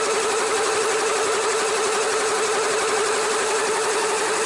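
LEGO Technic electric motors and gear trains of an RC tracked vehicle running, heard close up from a camera mounted on it: a steady whine with a fast wobble in pitch over a constant hiss.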